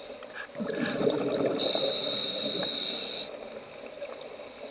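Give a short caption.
Scuba diver breathing through a regulator.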